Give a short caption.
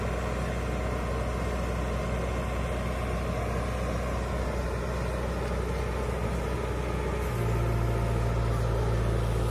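Diesel engine running steadily at a low, even hum.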